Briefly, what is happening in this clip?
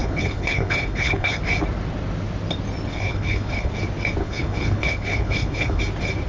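Hand filing with a Swiss-pattern safe-edge file on a boss of a telescope secondary-mirror holder.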